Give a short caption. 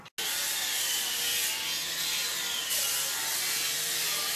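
Sharp metallic knocks on a red-hot pipe stub in a steel bulkhead.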